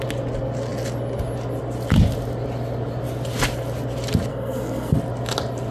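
Sock-clad feet stomping on crushed cucumber on a wooden floor: one heavy stomp a little over one and a half seconds in, then four lighter steps on the pulp, over a steady low hum.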